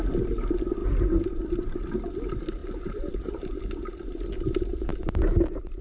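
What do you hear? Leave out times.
Underwater water noise.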